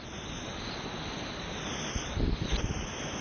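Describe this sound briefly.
Whitewater rapids rushing and churning around a kayak, heard close up from the boat.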